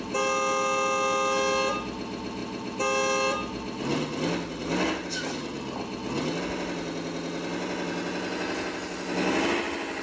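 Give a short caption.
Simulated truck engine sound from an ESP32 RC engine sound controller, played through a small speaker on a WPL B36 Ural 4320 RC truck.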